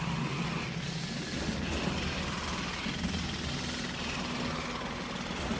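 Jackhammer running continuously, a rapid, steady hammering with a low rumble.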